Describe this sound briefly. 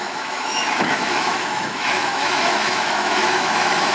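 Diesel engine of an Autocar WXLL garbage truck revved up to drive the hydraulics of its Labrie Automizer side-loader while the arm holds a cart over the hopper.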